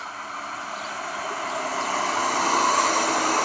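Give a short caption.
A light-rail tram-train running on the tracks.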